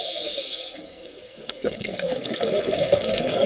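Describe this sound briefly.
Scuba diver breathing through a regulator underwater. Each breath starts with a short hiss as air is drawn through the demand valve.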